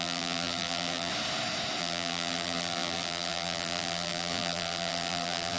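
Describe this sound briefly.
JetCat PHT3 model helicopter turbine running with a steady high whine, together with the swish of the main rotor.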